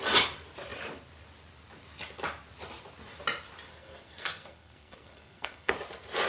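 Cardboard toy box being opened by hand: a few short scrapes and taps as the flaps are pried apart, then a longer rustle near the end.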